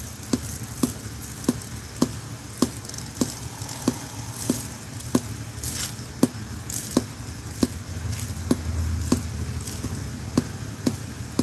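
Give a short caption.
Fine glitter being shaken from a plastic jar onto an epoxy-coated tumbler.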